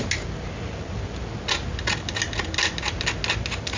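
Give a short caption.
A blade scraping dried paint off a wooden paint stirring stick.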